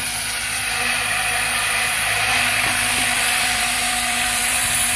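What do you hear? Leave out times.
Compass 7HV Ultimate, an electric 700-size RC helicopter, in flight.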